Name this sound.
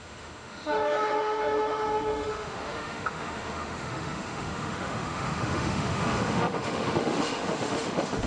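train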